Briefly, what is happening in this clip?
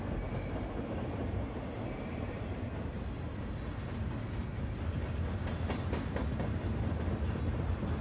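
Electric train running along the track: a steady low rumble.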